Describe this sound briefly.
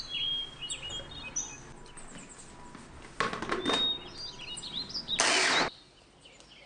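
Small birds chirping in short repeated phrases, over kitchen handling sounds.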